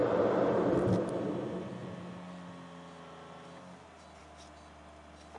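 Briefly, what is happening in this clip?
Car engine and tyre noise heard from inside the cabin as the car pulls away from a stop and drives steadily.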